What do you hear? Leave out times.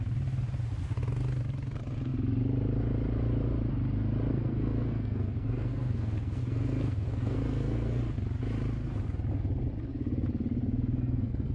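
ATV engine running while riding a bumpy dirt trail, its note swelling and easing with the throttle, with occasional knocks and rattles from the machine over bumps.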